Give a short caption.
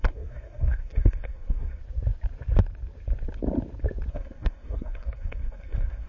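Muffled underwater sound of pool water heard through a GoPro's waterproof housing: a steady low rumble of water moving against the camera, with scattered sharp clicks and knocks.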